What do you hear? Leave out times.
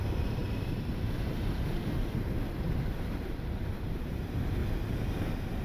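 Inline-four engine of a 1999 Honda CBR900RR FireBlade running steadily at road speed, mixed with heavy wind rush on the handlebar-mounted camera's microphone.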